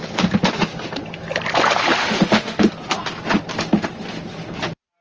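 A hooked mahi-mahi splashing and thrashing at the surface beside the boat, then lifted out of the water on the line, with many irregular slaps and splashes. The sound cuts off suddenly about four and a half seconds in.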